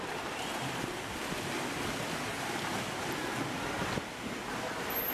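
Pool water splashing and churning as dolphins swim fast along the pool wall: a steady rushing wash, with one sharp knock about three and a half seconds in.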